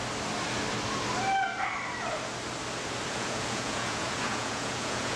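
Dogs in kennel runs, one giving a short whine about one and a half seconds in, over a steady rushing noise.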